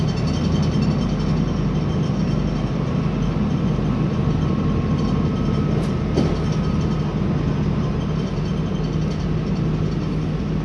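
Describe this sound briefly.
Cabin noise inside a Northern Ireland Railways CAF 3000 class diesel multiple unit running at speed: a steady low rumble of the train in motion, with an occasional click.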